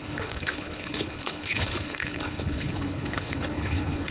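Plastic packaging and cardboard rustling and crinkling as parts are handled in an opened shipping box, with scattered small clicks and a sharper tap about one and a half seconds in.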